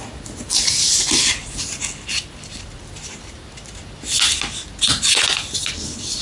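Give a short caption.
Origami paper rustling and crinkling as it is folded and its creases are pressed down with the fingers, in short irregular strokes.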